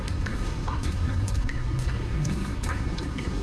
Muzej norosti, Museum des Wahnsinns, courtyard, Trate, Slovenia - rain, old iron drain
Zgornja Velka, Slovenia, 20 June 2015